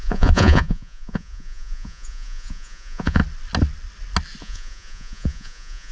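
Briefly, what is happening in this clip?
Wind buffeting the microphone over the scrape of edges sliding across snow.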